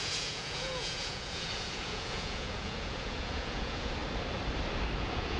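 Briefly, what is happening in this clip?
McDonnell Douglas DC-10 trijet on landing approach with gear down, its jet engines giving a loud, steady rumble as it passes and moves away.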